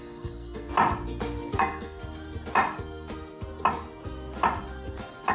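Chef's knife chopping through vegetables onto a wooden cutting board: six separate strokes, about one a second.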